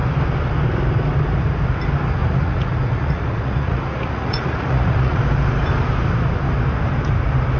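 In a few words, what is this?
street traffic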